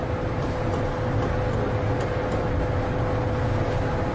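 Steady background noise of an indoor table tennis arena between points: a low rumble with a constant hum and a few faint ticks.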